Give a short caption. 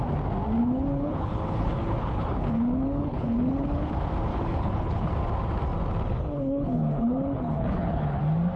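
Swapped-in Toyota 1JZ VVTi 2.5-litre inline-six in a Nissan 240SX S13, heard from inside the cabin while drifting.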